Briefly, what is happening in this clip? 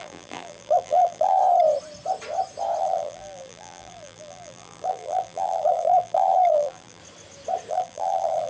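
Spotted dove cooing in repeated phrases, each a short run of coos.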